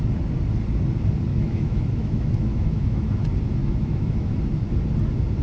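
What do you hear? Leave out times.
Steady low rumble of engine and airflow noise inside a passenger jet's cabin as it descends to land.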